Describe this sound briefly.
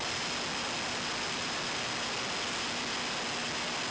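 Electric motor and propeller of a ParkZone F4U Corsair RC plane in flight, heard from a camera mounted right behind the prop: a loud, steady buzz with a low hum and a thin high whine over a dense rush of air. The hum wavers and shifts a few times with the throttle.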